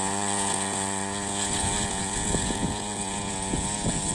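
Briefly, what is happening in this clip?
Small petrol engine of a push-type power weeder running at high revs, its pitch wavering as the tines churn the soil.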